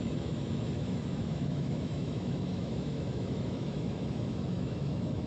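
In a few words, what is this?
turboprop aircraft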